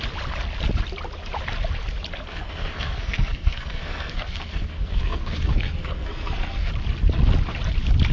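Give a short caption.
Wind buffeting the microphone, with choppy water lapping and splashing against a kayak's hull in an uneven, gusty rush.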